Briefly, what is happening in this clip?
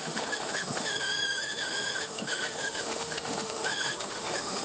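Axial SCX10 1/10-scale RC truck's electric motor and gear drivetrain whining steadily as it drives over dirt. The pitch wavers with the throttle, and light clicks and rattles run through it.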